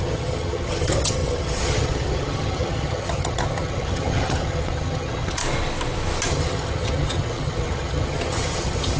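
A handful of sharp clicks and taps from hands handling parts inside an opened projector, the loudest just past halfway, over a steady faint hum.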